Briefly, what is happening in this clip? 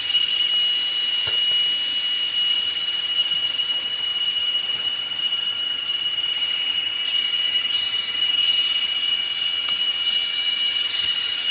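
Forest insects droning.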